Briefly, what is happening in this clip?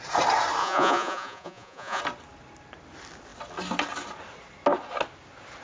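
Timber boards being slid out and shifted against one another, with two stretches of scraping and rubbing wood and a few sharp knocks of board on board.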